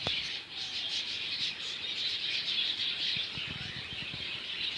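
Many small birds chirping together, a dense chorus of short, high, overlapping chirps that goes on without a break.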